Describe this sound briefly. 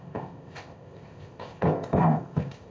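A refrigerator door being opened and shut, with knocks and rattles of things being handled.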